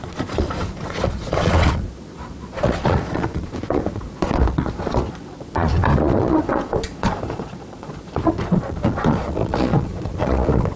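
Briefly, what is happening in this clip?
Hands handling a plush teddy bear and its plastic miniature replica camera on a paper backdrop and wooden tabletop.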